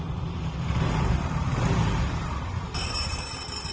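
TVS Wego scooter's 110 cc single-cylinder engine idling while the scooter is rocked, with a metallic clattering from inside the clutch-side casing that swells about half a second in and gives way to a high ringing near the end. It is the sign of a faulty bendix starter pinion: its return spring has failed, so the pinion stays forward and touches the gear when the scooter is tilted.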